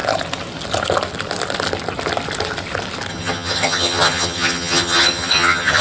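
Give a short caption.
Wire whisk beating a milk mixture in a glass bowl, its wires ticking rapidly against the glass in bursts.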